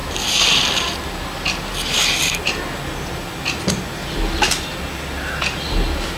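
Small plastic clicks and scrapes as a smartphone's opened body and small parts are handled during reassembly: two short scrapes, then a sharp click about three and a half seconds in and another about a second later.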